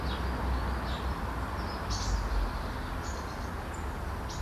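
Outdoor ambience: a steady low rumble, with short, faint high bird chirps about once a second.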